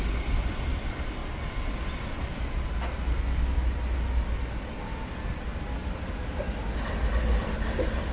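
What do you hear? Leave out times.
Pacific National NR-class diesel-electric locomotive at the head of a slow freight train, its engine rumble growing louder as it approaches and draws alongside.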